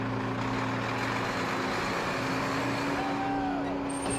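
A fire truck's engine running at a steady drone under a constant rushing noise, with a brief high whistle near the end.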